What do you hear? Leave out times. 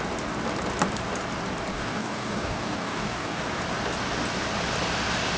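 Wet snow falling and dripping on leaves and branches: a steady hiss with scattered sharp taps of drops.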